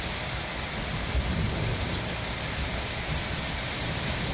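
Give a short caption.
Steady rain hissing during a thunderstorm, with low rolls of thunder rumbling and fading underneath.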